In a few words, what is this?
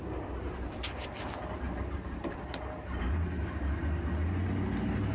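boat engine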